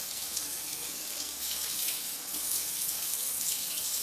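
Kitchen sink faucet running a steady stream of cold water over a freshly cut hand, rinsing the cut.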